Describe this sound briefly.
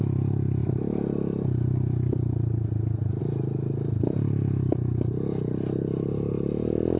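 125 cc pitbike's single-cylinder engine running while being ridden along a bumpy dirt trail, its note rising and falling again and again as the throttle is opened and closed. Short knocks and rattles from the bike over the bumps.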